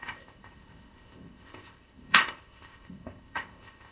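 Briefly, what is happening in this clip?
Metal spoon clinking and scraping against a ceramic plate and bowl while butter is spread over freshly cooked gözleme, in scattered knocks.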